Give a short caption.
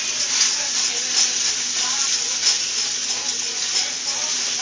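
Penne pasta sizzling in a skillet of melted butter and sautéed bell peppers as it is stirred with a silicone spatula, a steady frying hiss.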